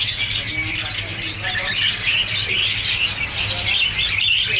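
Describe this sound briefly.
Many caged songbirds chirping and twittering at once, a dense, continuous chorus of short high calls, over a low steady hum.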